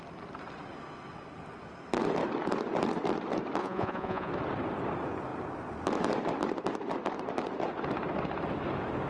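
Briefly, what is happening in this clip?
Fireworks going off.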